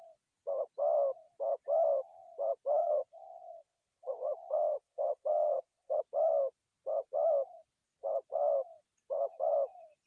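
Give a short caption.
Spotted dove cooing.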